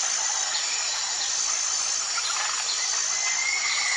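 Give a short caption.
Outdoor nature ambience: a steady high insect hiss, with short bird chirps and three rapid trills.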